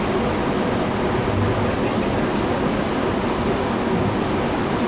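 Steady, even hiss of background noise, with no other sound.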